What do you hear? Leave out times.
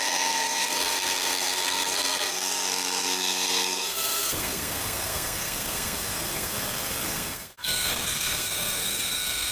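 Scroll saw running, its fine reciprocating blade cutting thin wood with a steady mechanical chatter.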